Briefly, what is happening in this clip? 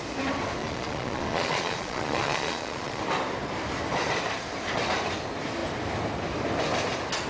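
Auto-rack freight cars of a Union Pacific train rolling steadily past at close range. Their steel wheels click over the rail joints in a constant clickety-clack.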